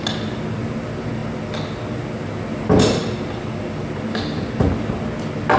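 Knocks and clatter of a wooden workpiece and a clamp being handled and set on a workbench: a sharp knock about two and a half seconds in and a louder, longer clatter near the end. The trimmer is not running.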